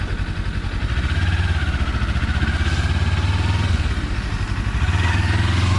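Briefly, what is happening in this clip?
Kawasaki Versys-X 300's parallel-twin engine pulling away from low speed and accelerating, its pitch climbing and dropping back at each of three upshifts, under a steady low rumble.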